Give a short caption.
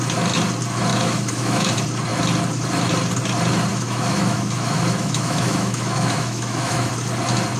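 Atlas horizontal milling machine running, its cutter taking a slotting cut in a stainless steel piston valve while the knee is fed up by hand. A steady hum with a regular pulsing cutting sound over it.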